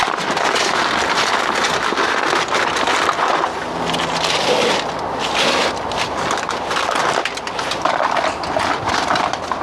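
Aluminium foil crinkling and crackling as hands crimp and press it down around the rim of a pan to seal it.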